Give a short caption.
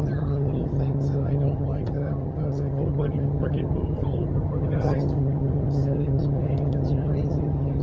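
Car cabin noise picked up by a dashboard camera.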